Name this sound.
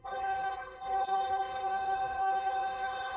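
train horn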